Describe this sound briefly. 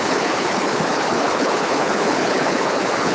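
River water running steadily over riffles: an even, unbroken rush of flowing water.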